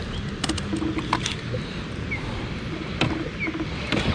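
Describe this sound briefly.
Steady wind rumble on the microphone and water lapping around a kayak, with scattered light clicks and knocks of rod and spinning-reel handling.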